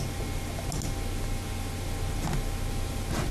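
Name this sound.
computer mouse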